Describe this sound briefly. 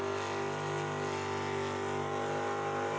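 Big-block V8 pulling trucks at full throttle dragging a weight sled.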